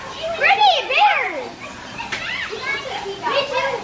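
Children's excited high-pitched squeals and laughter, a few rising-and-falling cries about half a second in, then more laughing voices near the end.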